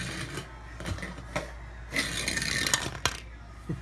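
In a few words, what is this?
plastic toy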